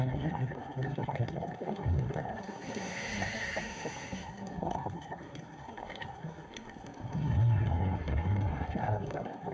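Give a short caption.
A scuba diver breathing through a regulator underwater.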